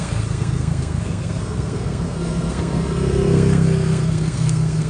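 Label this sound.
vehicle engine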